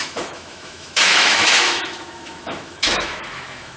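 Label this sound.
oven door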